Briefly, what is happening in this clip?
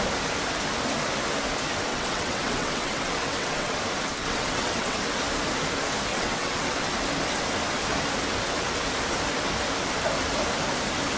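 Steady rain falling, an even hiss that neither rises nor falls.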